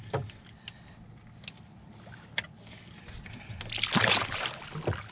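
Knocks and low thumps on a small boat's hull as the angler shifts his weight and handles a big redfish. There is a brief, louder burst of splashing about three and a half seconds in as the fish is swung out and lowered back into the water.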